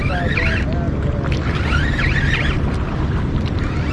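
Steady low wind rumble on the microphone with water moving close below it, over open water.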